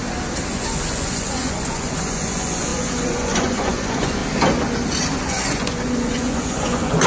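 Excavator diesel engine running with a steady hum, with a few light knocks and one sharp clank shortly before the end.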